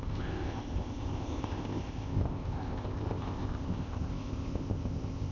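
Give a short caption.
Loud, steady rush of wind on an action camera's microphone, mixed with tyre and trail noise from an e-mountain bike riding a dirt trail.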